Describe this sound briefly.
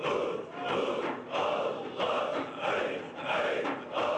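A large group of men chanting dhikr together in a steady, pulsing rhythm, with frame drums beating along.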